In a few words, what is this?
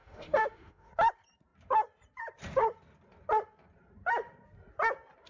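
dog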